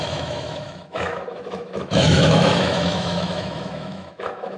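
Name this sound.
tiger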